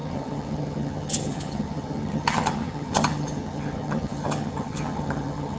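Light clicks and taps of a metal airbrush gun being handled and fitted onto a handheld mini air compressor, about eight scattered, the sharpest a little before the middle.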